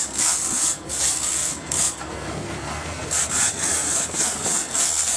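Rhythmic rasping of a big-game trolling reel being cranked fast, about two or three strokes a second, as an angler pumps and reels in a wahoo. A boat engine hums low underneath from about halfway in.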